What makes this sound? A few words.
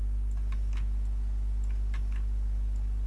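keyboard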